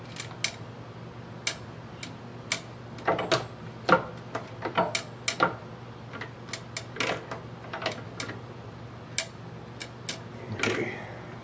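Scattered sharp clicks and light taps at irregular intervals, about a dozen and a half of them, over a faint steady low hum.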